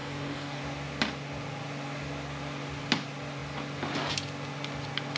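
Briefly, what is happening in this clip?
Scattered sharp metallic clicks and taps as a 6T70 transmission valve body and its small valve parts are handled and set on a metal workbench.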